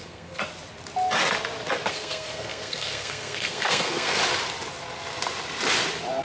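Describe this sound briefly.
Oil palm harvesting sickle (egrek) on a long pole striking an oil palm frond.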